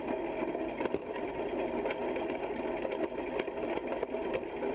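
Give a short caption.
Hay rake clattering and rattling steadily as it is pulled through cut hay, its tine bars and frame shaking, heard up close from a camera mounted on the rake.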